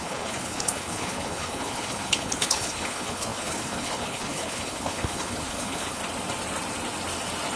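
Balls of soft maida dough frying in hot oil in a pan: a faint, steady sizzle with a few sharp crackles. A soft knock a little after five seconds in.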